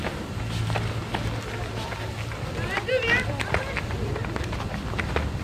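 Footsteps on a rubber running track, a run of short, light taps as a person steps over low training hurdles.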